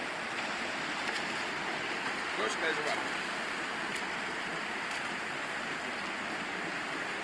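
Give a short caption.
Shallow river rushing steadily over stony riffles and small rapids.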